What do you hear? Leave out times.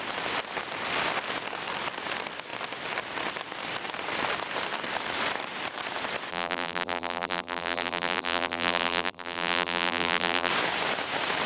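Steady rain falling and pattering densely on the ground and nearby surfaces, mixed with the rush of a swollen, flooded stream running close by.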